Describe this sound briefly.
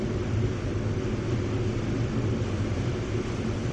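Spray booth's ventilation fans running: a steady rush of air with a low hum underneath.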